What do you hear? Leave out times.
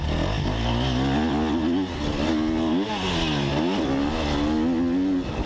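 Motocross bike engine on a lap of a dirt track, heard from on the bike. It revs up hard and drops back again and again as the rider accelerates and shuts off through the corners.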